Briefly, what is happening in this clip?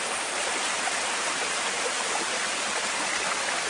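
Waterfall and mountain stream cascading over rocks: a steady rushing of water.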